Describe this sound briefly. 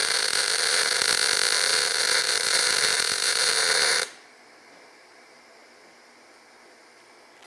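MIG welding arc from a synergic inverter welder feeding 1 mm steel wire under mixed shielding gas, laying a fillet weld on 5 mm steel plate.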